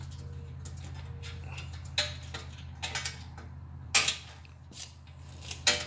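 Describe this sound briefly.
Scattered clicks, taps and knocks of metal mounting hardware and tools being handled while a front-mount intercooler is fitted behind a bumper beam.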